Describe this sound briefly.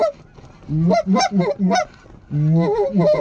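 Geese honking and clucking in quick strings with short breaks between them, from a flock of cackling and lesser Canada geese working decoys, with hunters blowing goose calls back at them.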